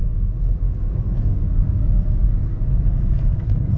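Interior sound of a Honda Brio being driven slowly: a steady low rumble of engine and road noise, with a faint engine hum above it.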